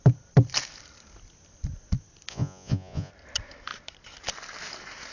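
A series of dull knocks: four loud ones in quick succession at the start, then a run of about six softer, quicker ones about one and a half seconds in, followed by a soft rustling noise.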